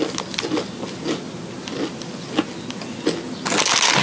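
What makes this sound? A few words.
crisp packet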